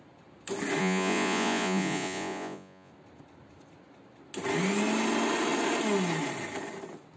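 Kitchen mixer grinder run in two short pulses, each motor whine rising as it spins up and falling as it winds down over about two seconds, grinding fresh coriander, green chillies and ginger with water into chutney.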